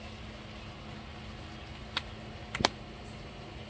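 Steady hum of a mass of honeybees buzzing over an open hive, with two sharp clicks, one about two seconds in and one near three seconds.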